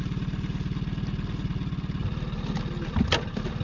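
Fishing boat's motor running steadily with an even pulse, with a couple of sharp knocks about three seconds in.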